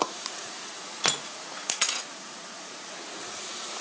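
Ground pork and vegetables sizzling faintly in a frying pan, with a few light clinks and knocks of kitchen utensils or containers being handled, the clearest a little over a second in and again about two seconds in.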